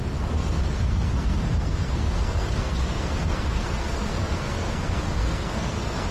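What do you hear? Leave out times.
Heavy thunderstorm downpour, rain pouring steadily.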